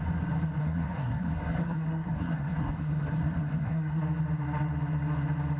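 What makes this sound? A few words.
drone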